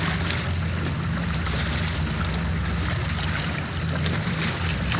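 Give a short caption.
A boat's outboard engine running steadily at low speed, with wind on the microphone and sea noise.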